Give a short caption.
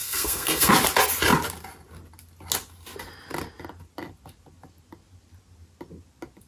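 Food packaging being torn open and crinkled by hand.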